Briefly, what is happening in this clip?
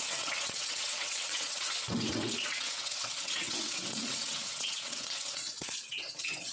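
An egg dropped into hot oil in a freshly seasoned cast iron wok, sizzling with many small pops.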